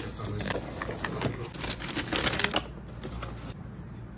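Cardboard mailer box being opened by hand: a seal sticker peeled off and paper packaging crinkling, a quick run of clicks and crackles for about three seconds, then fainter handling.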